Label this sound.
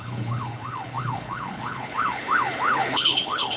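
siren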